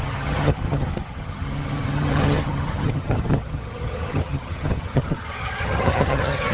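Mad Bomber class race car engine running under race load, heard from inside the cockpit, with frequent sharp knocks and rattles from the car's body and cage. A higher engine note comes in near the end.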